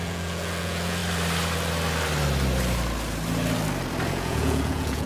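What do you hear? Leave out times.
Off-road SUV engines revving up and down as they labour through deep mud.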